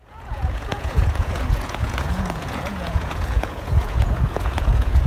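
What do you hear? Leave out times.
Wind rumbling on a phone microphone, with knocks and rubbing from the phone being handled and carried on foot.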